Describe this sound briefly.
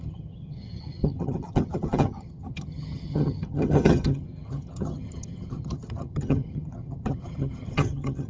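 Fillet knife scraping and cutting along a small channel catfish laid on a wire grill grate, with irregular metallic clicks and scrapes against the grate.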